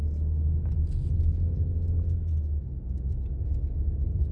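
2011 Chevy Cruze 1.8 L four-cylinder car under way, heard from inside the cabin: a steady low rumble of engine and road, with a few faint clicks. The engine has just had a tune-up with new spark plugs.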